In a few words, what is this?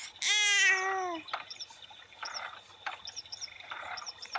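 sheep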